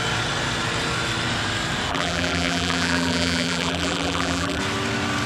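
Gas backpack leaf blowers and a truck-mounted leaf vacuum running together, loud and continuous. One engine's pitch rises about one and a half seconds in, holds, then drops back a couple of seconds later.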